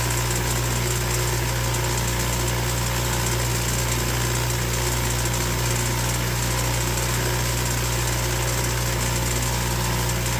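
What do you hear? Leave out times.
Boat motor running at a steady speed, an even hum that does not change.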